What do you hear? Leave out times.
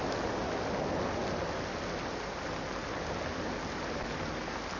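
Rain falling steadily during a thunderstorm, with rolls of thunder swelling and fading several times.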